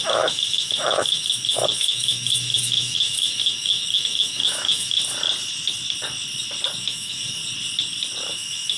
Krause Springs, TX, USA - Gemini Insects, Birds & Reptiles
Recorded with a pair of DPA 4060s and a Marantz PMD661